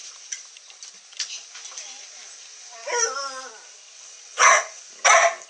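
Young dog barking twice near the end, two sharp, loud barks less than a second apart, after a short sliding vocal sound midway; barking at her owner for attention.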